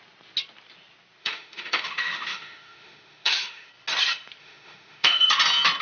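Metal fire irons and a coal scuttle clinking and clattering at a fireplace hearth as it is cleaned out. It is a run of sharp metallic knocks in about six bursts, several ringing briefly, the busiest near the end.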